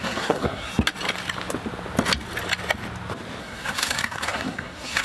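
Garden fork raking and scraping through loose soil in a wooden raised bed: irregular scrapes and clicks, with sharper knocks about a second in and again a little past two seconds, over a steady low hum.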